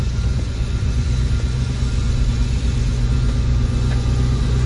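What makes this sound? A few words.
diesel locomotive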